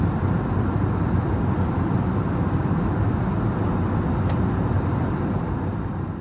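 Airliner cabin noise in flight: a steady rush of engine and air noise, fading out near the end.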